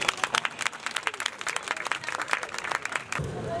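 Audience applauding with a round of distinct hand claps that stops about three and a half seconds in.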